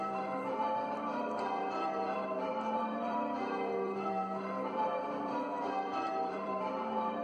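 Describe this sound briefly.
Church bells rung full circle in change ringing: a ring of tower bells struck one after another in a continuous, even succession of overlapping tones, heard from the ringing chamber where the ropes are pulled.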